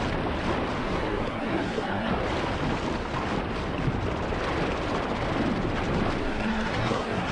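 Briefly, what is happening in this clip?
A steady rushing noise of wind and sea waves.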